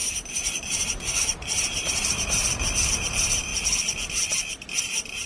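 Fishing reel drag buzzing in a fast rasping click as a big lake trout pulls line off, with a short break about one and a half seconds in, then cutting off suddenly just before the end.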